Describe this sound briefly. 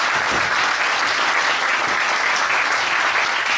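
Crowd clapping in unison.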